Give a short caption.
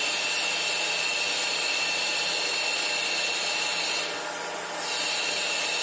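CNC lathe turning a velocity stack dry: the spindle whines steadily while the tool cuts and chips come away.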